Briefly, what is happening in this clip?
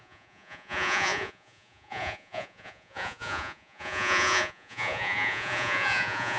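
Corded electric hair clipper buzzing with a low steady hum in stretches as it cuts, with indistinct voice sounds coming and going over it.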